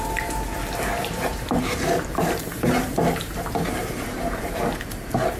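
Wooden spoon stirring a thick, creamy sauce in a pan on the heat: soft, scattered knocks of the spoon against the pan and wet popping and squelching from the simmering sauce.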